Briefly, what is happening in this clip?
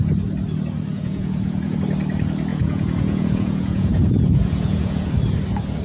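Steady hum of a small engine running at an even speed.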